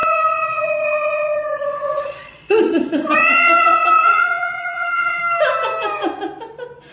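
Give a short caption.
A cat yowling in a standoff with another cat: a short yowl.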